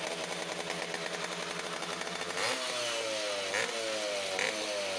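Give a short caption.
Yamaha RX135 two-stroke single-cylinder engine running through a silencer packed with glass wool, revved in quick throttle blips that fall back each time.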